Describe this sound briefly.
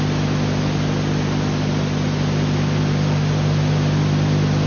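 Steady hiss with a low electrical hum and nothing else: the noise floor of an old videotape transfer of silent film footage.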